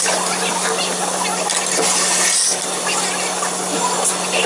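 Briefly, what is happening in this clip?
Ironing by hand: a steam iron sliding over and being set down on an ironing board, with light clicks, knocks and brief rustles of fabric as the pants are handled. A steady low hum runs underneath.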